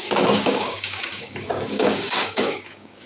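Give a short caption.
Plastic sink waste pipe and fittings being handled.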